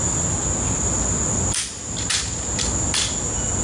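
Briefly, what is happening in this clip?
Sharp, scattered clicks and taps of an honor guard's ceremonial rifle inspection, the rifle handled and passed between two sentinels and their heels clicking.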